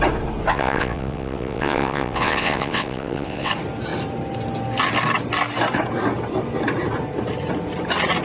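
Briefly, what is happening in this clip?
An excavator-mounted stump splitter tearing into a tree stump: wood cracks and splinters again and again at irregular moments, with mechanical rattling underneath.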